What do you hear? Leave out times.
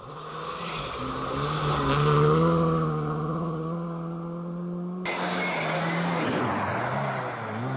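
Rally car engine accelerating hard, its pitch rising with the revs and dropping back at each gearchange.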